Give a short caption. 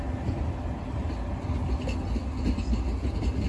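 A train running on the rails.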